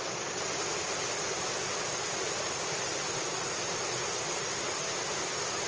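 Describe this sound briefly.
Waterfall pouring down a rocky gorge into its pool: a loud, steady rush of falling water that never changes.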